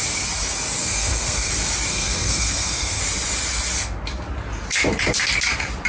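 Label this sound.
spray can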